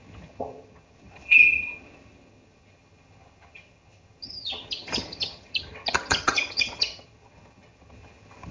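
A single short, loud blast on a falconer's whistle about a second in, the recall signal to the hawk. A few seconds later, a run of quick flaps and rustles lasting about three seconds as the Harris's hawk flies to the gloved fist and lands.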